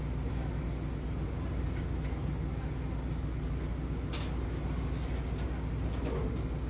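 Steady low mechanical drone of heavy machinery, with a constant hum and a sharp click about four seconds in.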